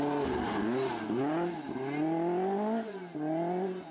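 Lancia 037 rally car's supercharged four-cylinder engine at full throttle, its pitch rising and dropping back about five times as it shifts up through the gears. It fades near the end as it pulls away.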